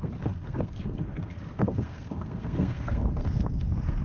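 Choppy river water splashing around a kayak, with wind buffeting the microphone as a low rumble. One louder splash comes just under two seconds in.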